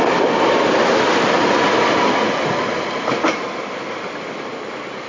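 SEPTA Silverliner electric commuter train rolling past on its steel wheels, its rumble fading steadily as the train pulls away. One sharp clank stands out about three seconds in.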